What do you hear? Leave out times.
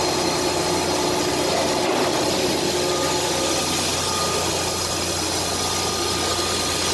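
Thermwood CNC router running as it works a clamped part: a steady machine whine of several tones over a hiss.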